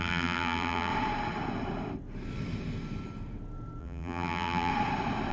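A person breathing slowly and deeply: two long breaths of about two seconds each, the second starting about four seconds in, over a steady low rumble.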